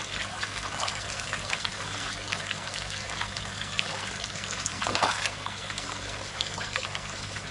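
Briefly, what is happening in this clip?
Steady trickle of water running into a fish pond over a low steady hum.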